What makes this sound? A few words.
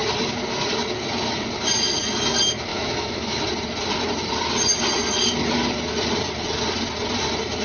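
band saw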